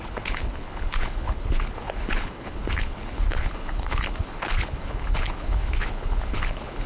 Drammen, Norway, a walk on a mountain
with unfiltered winds:)
13 August 2013